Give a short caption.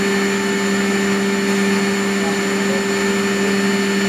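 Steady drone of an MV-22 Osprey's turboshaft engines and prop-rotors heard inside the cabin.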